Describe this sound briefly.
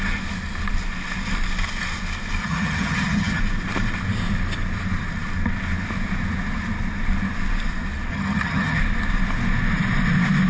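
Skis running over packed, tracked snow: a steady rushing and scraping, with wind on the microphone.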